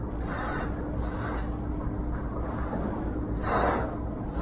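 Aerosol hairspray can sprayed in short bursts close to the hair to set the bobby-pinned sections: four hissing puffs of about half a second each, two in quick succession near the start and two more near the end.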